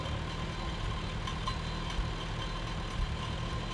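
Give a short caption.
Old farm tractor engine running steadily while pulling a wagon.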